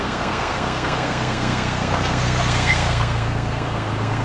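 Heavy rain falling steadily and pattering on an umbrella held over the microphone, a constant rush of noise.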